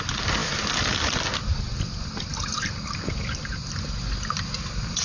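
Water poured from a plastic bottle into a plastic cup, to go into a camping pot of rice. The pouring is loudest in the first second and a half, then goes on as a fainter trickle.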